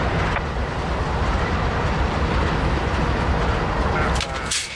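GE C40-8M diesel locomotive running steadily, a low rumble with a hiss over it, broken by a few sharp clicks at the start and about four and a half seconds in.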